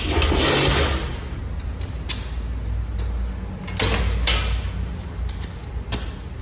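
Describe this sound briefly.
Pressure washer in a wash bay: a steady low hum under several short bursts of hissing spray.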